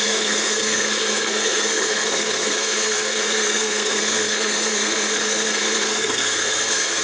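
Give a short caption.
A Nutribullet 600 and a Magic Bullet blender running together, blending spinach, carrots, celery and water into a smoothie. The motor noise is steady and loud throughout.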